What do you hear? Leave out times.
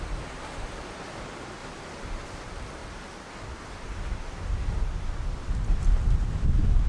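Wind rushing over a handheld phone microphone outdoors.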